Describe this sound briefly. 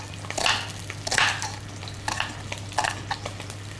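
Kitchen knife slicing a red onion on a wooden chopping board: the blade knocks on the board a dozen or so times at an uneven pace.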